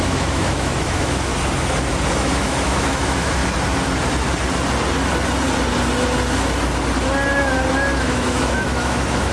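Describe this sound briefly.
Caterpillar hydraulic mining excavator working steadily as it digs and loads dump trucks.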